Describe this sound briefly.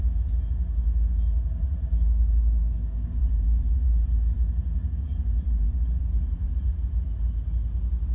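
A BNSF freight train's diesel locomotives pass at close range.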